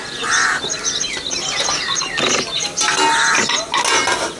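Irregular light clicks and taps of fresh okra being cut with a small knife and handled over a plate and a plastic basket, with small birds chirping in the background.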